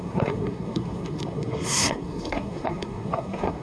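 Irregular sharp clicks and knocks of hard shell and stone being handled at a rock pool, with a short scraping rustle about one and a half seconds in.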